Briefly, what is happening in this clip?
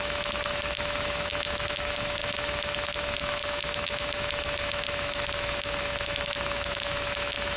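Aircraft intercom or radio audio feed between transmissions: a low hiss with a steady humming tone and irregular crackling clicks of static.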